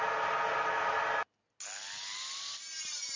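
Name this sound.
angle grinder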